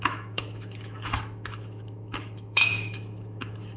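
Hands kneading and patting soft bhatura dough, greased with ghee, in a stainless steel plate: a run of short soft slaps and knocks. The loudest comes about three seconds in and leaves a brief ring from the steel plate. A steady low hum runs underneath.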